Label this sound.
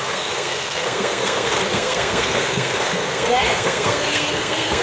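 start signal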